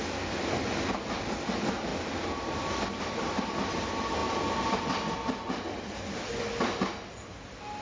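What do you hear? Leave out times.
Express train passing through on the adjacent track, heard through the open door of a waiting train.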